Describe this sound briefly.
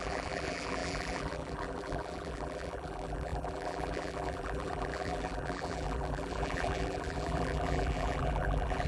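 Diesel engines running steadily: a Komatsu PC120 hydraulic excavator working its grapple, with a farm tractor's engine alongside.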